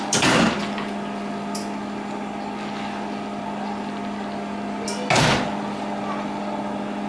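PS-450 automatic table-top impulse sealer cycling on a foil bag: its sealing bar clunks shut twice in quick succession just after the start, over a steady electrical hum. Another loud mechanical clunk comes about five seconds in.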